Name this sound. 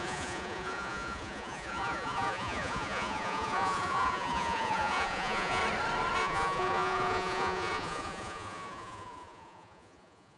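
traffic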